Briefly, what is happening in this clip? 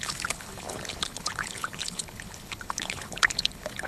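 Catfish flopping and wriggling in a shallow muddy puddle: irregular small splashes and wet slaps in the shallow water, some sharper than others.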